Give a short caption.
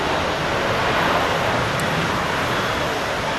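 Jet engines of an AIRDO Boeing 767-300ER landing and rolling out on the runway.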